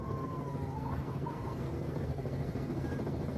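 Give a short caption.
Light helicopter flying low overhead, its rotor and engine making a loud, steady, rumbling drone.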